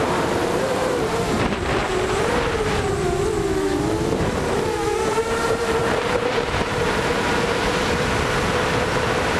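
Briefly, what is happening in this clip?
Lumenier QAV250 racing quadcopter's brushless motors and propellers whining steadily at high speed. The pitch dips and climbs back now and then as the throttle changes, with wind noise over the onboard microphone.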